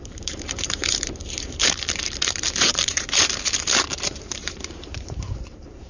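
A 2015 Score football card pack's shiny plastic wrapper being torn open and crinkled by hand: a run of crackling rustles that dies away about four and a half to five and a half seconds in.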